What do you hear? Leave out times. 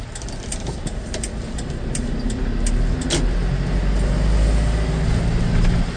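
A car driving slowly through city streets: a steady low rumble of engine and tyres, with a hum that rises and falls in pitch as the speed changes.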